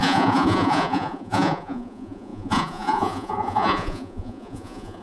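Plates clinking and clattering as one is lifted from a stack in a kitchen cupboard, followed by three separate knocks spread over the next few seconds.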